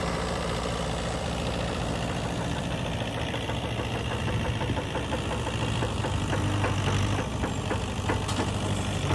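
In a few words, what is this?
tractor engine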